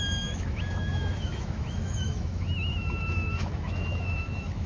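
Steady low rumble of water and wind along a rocky shoreline, with a bird giving a string of thin, high, level whistled notes, each about half a second long, that stop about four seconds in.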